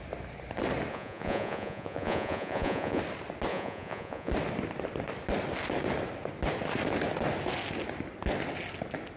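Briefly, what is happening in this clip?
Fireworks and firecrackers going off in the street.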